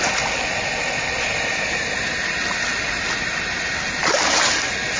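Hooked fish thrashing at the surface of shallow water: a sharp splash just after the start, then two more splashes about a second apart near the end.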